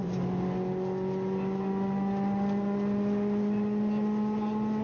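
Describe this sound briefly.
Subaru 2004 Impreza STI's turbocharged flat-four engine running hard at speed.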